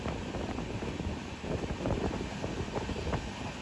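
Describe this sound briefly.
Passenger train running at speed, heard from an open coach door: a steady rumble of the wheels on the rails, with scattered clacks as the wheels pass over rail joints.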